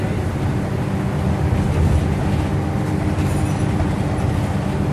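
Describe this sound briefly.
Scania N113CRB single-deck bus, its 11-litre straight-six engine and Voith automatic gearbox, heard from inside the saloon while driving along, with a steady drone and road noise.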